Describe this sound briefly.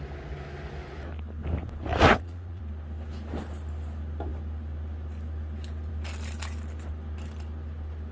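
Camera being handled and knocked about.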